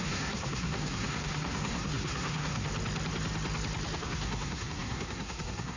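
A loud, steady mechanical sound: rapid, even pulsing over a low, humming drone.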